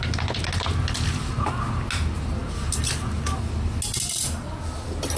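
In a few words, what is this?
hand tools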